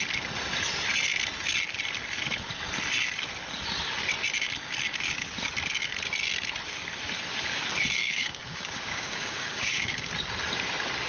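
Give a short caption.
Shark vacuum cleaner running steadily while its crevice tool sucks up grit, beads and coins, which clatter and crunch as they rattle up the wand in quick irregular clicks.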